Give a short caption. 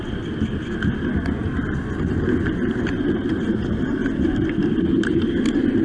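Model train running along the layout's track, heard from a camera riding on the train.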